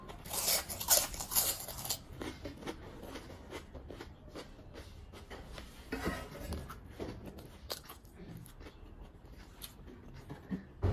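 A person biting and chewing a fried potato chip: a cluster of crisp crunches about half a second in, then softer chewing and mouth clicks.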